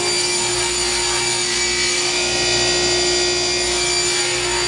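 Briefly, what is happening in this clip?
Table saw running and ripping a long cut through a large MDF panel.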